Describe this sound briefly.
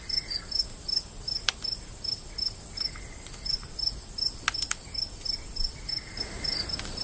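Crickets chirping at night.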